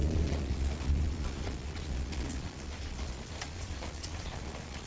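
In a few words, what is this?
thunder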